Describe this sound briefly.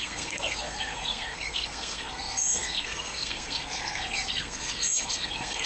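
Wild birds chirping and calling.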